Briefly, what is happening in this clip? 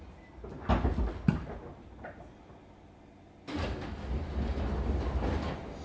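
Passenger doors of a JR 205 series electric train opening at the station, heard from inside the car: a few knocks.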